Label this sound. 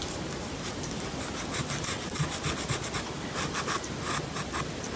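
pencil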